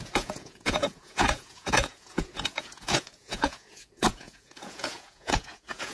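A hand digging tool chopping again and again into forest soil and roots while digging out wild potatoes. The strikes are short and sharp, roughly two a second and uneven in strength, with one louder strike about five seconds in.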